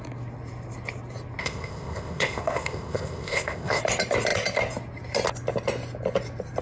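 Metal clinking and clicking of a pendant light's chain and canopy nut as the nut is turned by hand on the threaded post, in a cluster of sharp clinks starting about two seconds in and busiest in the middle.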